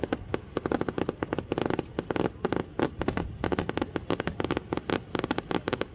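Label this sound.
fireworks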